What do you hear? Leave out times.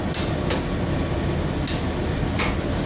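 Irregular small, sharp clicks and ticks, about half a dozen, as fingers pick at and peel blue shipping tape off the plastic casing of an Epson L3150 printer.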